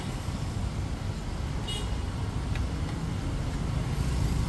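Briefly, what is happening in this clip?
Steady traffic rumble of engines going by on a city street.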